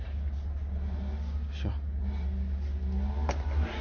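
A steady low rumble runs throughout, with faint voices in the background and two sharp clicks, one about two seconds in and one near the end.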